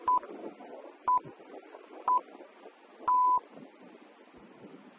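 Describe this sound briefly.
Workout interval-timer countdown.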